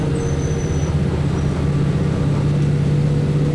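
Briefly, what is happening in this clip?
Overland truck's diesel engine running under way, heard from inside the truck: a steady low drone whose note climbs slowly as it pulls.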